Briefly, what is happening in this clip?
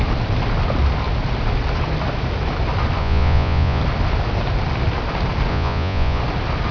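Heavy rain from a thunderstorm, coming down hard in a steady, even downpour.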